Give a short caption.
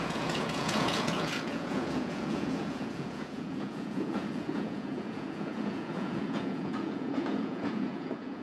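Diesel locomotive hauling a passenger train drawing nearer and passing close by.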